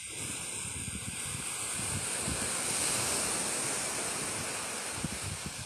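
Sea surf washing up the beach and drawing back, a steady rushing hiss that swells to a peak midway and eases off toward the end, with wind buffeting the microphone.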